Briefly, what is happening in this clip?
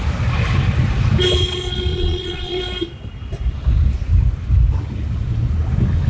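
Road traffic heard from inside a car driving across an iron bridge: a steady low rumble of the car's engine and tyres, with vehicle horns honking several times.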